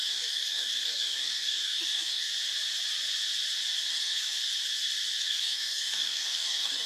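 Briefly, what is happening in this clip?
Steady chorus of insects, a constant high-pitched drone that does not change.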